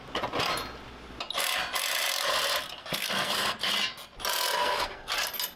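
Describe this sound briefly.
Hand tools at work on a mini bike's bolts: metal clinks and knocks of wrenches and a ratchet, and loose nuts and bolts clattering as they are set down. The clicks come in irregular clusters with short busier stretches.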